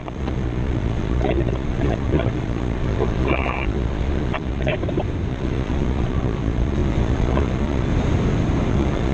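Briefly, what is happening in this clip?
Steady rush of airflow around a K13 glider's cockpit in flight.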